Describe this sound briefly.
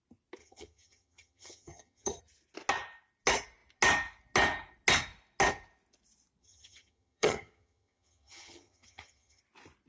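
Axe being driven into a cork oak trunk to split it: scattered lighter knocks and scrapes.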